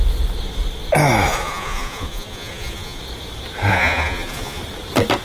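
A man's wordless groan falling in pitch, a groan of disappointment, then a short sigh-like exhale. Near the end come two sharp knocks as the landed carp is handled out of the landing net.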